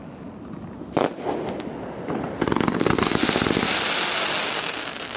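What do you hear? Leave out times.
Dominator Sky High (DM558) 500-gram firework cake firing: a string of shots and bursts, with stretches of dense crackling.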